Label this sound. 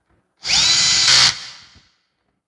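cordless drill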